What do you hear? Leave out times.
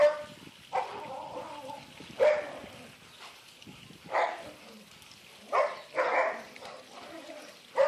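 Several dogs barking in short bursts while they play-fight.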